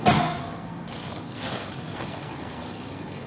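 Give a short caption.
A spoon or other utensil clinking against a bowl now and then during eating.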